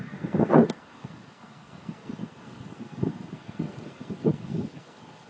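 Wind buffeting the microphone in irregular gusts, with a louder bump about half a second in.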